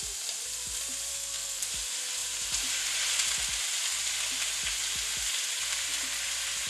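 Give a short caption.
Marinated beef and sliced red onions sizzling as they fry in oil in a frying pan.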